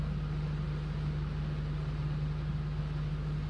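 A steady low hum with one constant tone, over an even hiss: the room's background drone, unchanged throughout.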